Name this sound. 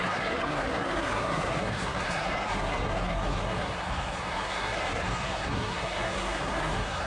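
truck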